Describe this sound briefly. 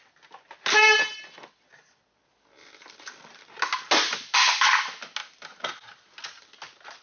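Plastic dashboard trim of a Citroën Xsara being worked loose and lifted out by hand: irregular knocks, clicks and rustling of panels and clothing.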